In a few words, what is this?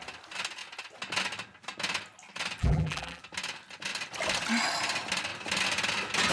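bathwater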